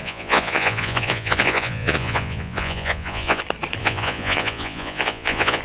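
Footsteps on a wet paved walkway among many irregular light taps and clicks. A low hum sits under them from about a second in to three and a half seconds, and briefly again near four seconds.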